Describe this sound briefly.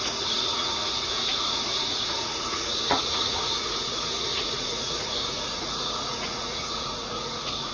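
Steady hissing noise with a faint hum under it. A few sharp wooden knocks come through, about three, as sawn planks are handled and stacked.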